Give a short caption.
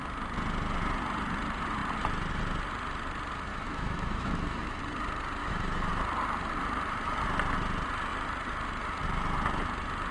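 Scooter running steadily along a road.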